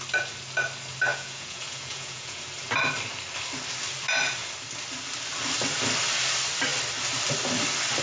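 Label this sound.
frying pan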